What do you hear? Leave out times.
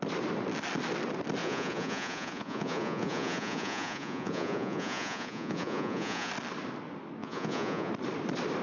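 Triplex TXB853 Future X fireworks cake, a 49-shot 30 mm battery, firing shot after shot in rapid succession, its launches and bursts running into an almost unbroken barrage.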